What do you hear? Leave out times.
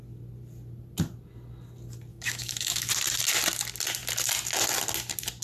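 A foil Magic.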